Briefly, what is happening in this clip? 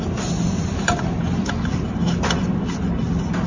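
Light rustling and small ticks of a Techflex-sleeved rubber heater hose being handled and pushed onto a fitting at the back of an engine intake.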